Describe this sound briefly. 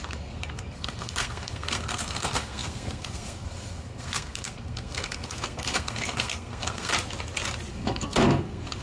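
Crinkling and rustling of a sealed metallized anti-static bag being handled and opened with a pocket knife, with many small irregular clicks and crackles.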